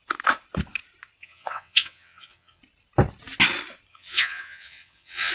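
Mouth sounds of someone sipping a fizzy cola-and-sparkling-water mix from a paper cup and tasting it: scattered soft clicks, gulps and lip smacks, with a few short breaths.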